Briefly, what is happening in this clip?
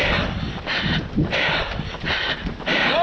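A runner's footfalls on pavement and breathing, picked up close to the running camera in a steady, even rhythm.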